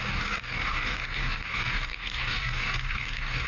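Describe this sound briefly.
Suzuki Swift rally car heard on board, its engine running at speed on a wet stage road with a steady loud hiss of tyres and water spray.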